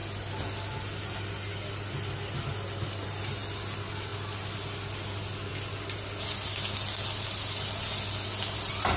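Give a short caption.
Lamb kofta sizzling in hot oil in a frying pan.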